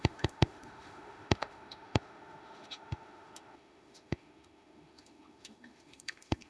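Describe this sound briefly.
Scattered sharp clicks and taps.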